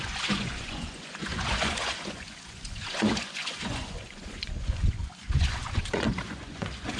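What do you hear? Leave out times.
Water splashing and dripping as a wet fine-mesh fish-trap net is hauled up and handled by hand, with irregular knocks and rustles from the net and its frame.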